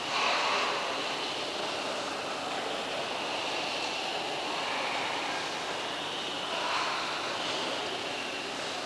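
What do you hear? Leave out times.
Steady noisy ambience of a large hall, heard through an old camcorder's microphone, with indistinct voices and a few short louder bursts.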